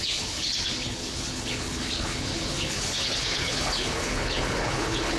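Birds chirping in short, repeated calls over a low steady background hum.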